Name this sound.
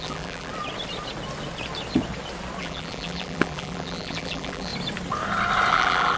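chicken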